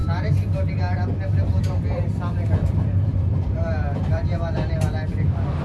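Steady low rumble of the Tejas Express running, heard inside the passenger coach, with voices talking over it.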